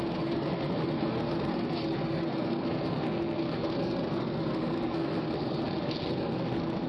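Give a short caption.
Jet airliner cabin noise in flight: the steady rush of engines and airflow, with a constant low hum.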